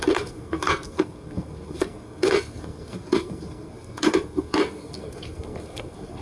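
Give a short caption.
Close-miked chewing and crunching of crispy lechon (roast pork) skin, with many sharp crackles.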